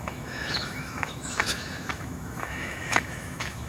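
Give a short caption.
Footsteps of the person filming, heard as irregular short clicks over faint outdoor background noise.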